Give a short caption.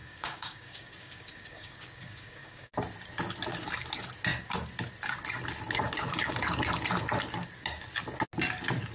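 Metal spoon stirring watery yogurt in a glass bowl.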